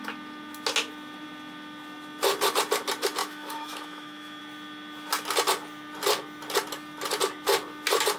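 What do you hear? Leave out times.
Industrial flatbed sewing machine stitching a seam in several short bursts of rapid needle strokes, its motor humming steadily in between.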